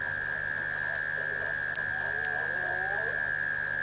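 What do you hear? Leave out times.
Frogs calling at a waterhole at night.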